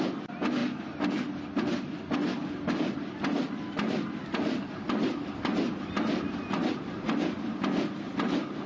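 Military band drums beating a steady marching cadence, sharp strikes about three a second.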